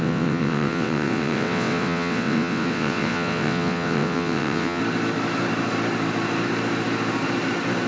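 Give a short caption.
2004 Honda CBR1000RR's inline-four engine, breathing through a Two Brothers Racing aftermarket exhaust.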